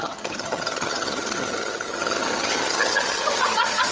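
A chainsaw running steadily, with a voice over it in the last second.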